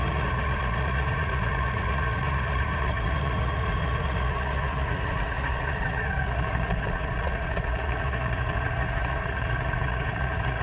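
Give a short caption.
Motorcycle engine running steadily at low road speed.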